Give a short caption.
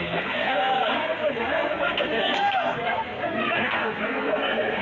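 Crowd chatter: many people talking over one another at once, no single voice standing out.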